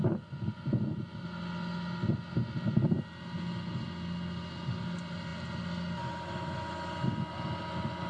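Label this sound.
truck engine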